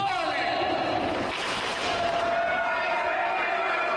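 Live wrestling crowd shouting and cheering, with a louder swell of cheering about one and a half seconds in.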